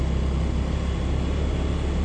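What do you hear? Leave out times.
Motorcycle riding through town traffic: a steady low engine and road rumble.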